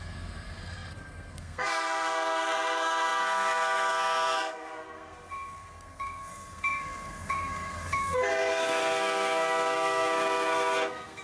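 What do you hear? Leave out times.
EMD F-unit diesel locomotives approaching, a low rumble slowly growing louder.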